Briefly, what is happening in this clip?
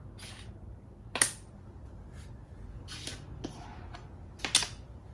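Makruk (Thai chess) pieces clicking as a hand sets them down on the board. There are a few sharp clicks.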